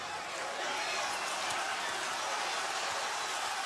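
Boxing arena crowd, a steady wash of many voices cheering and shouting.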